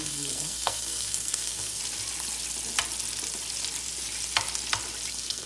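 Sliced onions and peppers sizzling in oil in a skillet, a steady hiss, while a metal spoon stirs them, clicking sharply against the pan a few times.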